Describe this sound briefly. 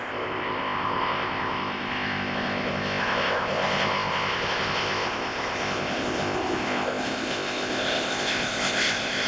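An Airbus A380's four jet engines at takeoff power as it climbs out.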